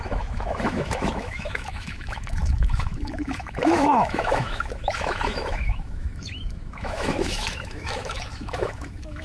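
Hands splashing and churning muddy water and soft mud in a shallow paddy-field channel, in irregular sloshes while groping for catfish. A short pitched sound, the loudest moment, comes about three and a half seconds in.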